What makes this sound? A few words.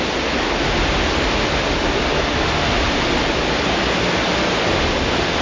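rushing water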